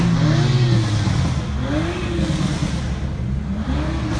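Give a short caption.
Several cars revving and accelerating past in turn, each engine note climbing and dropping again and again, with short crackles in between.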